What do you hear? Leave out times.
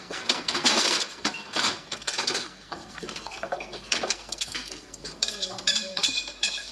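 Dishes, bowls and cutlery clinking and knocking together as meals are handled at a servery counter, a quick run of short sharp clinks with background voices.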